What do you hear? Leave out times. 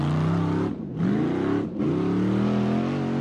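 Off-road rock buggy's engine revving hard under load on a steep dirt hill climb.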